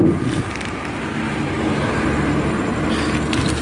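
Steady low rumble of street traffic, with a short loud bump right at the start and a few faint crinkles near the end as a plastic candy bag is handled in a gloved hand.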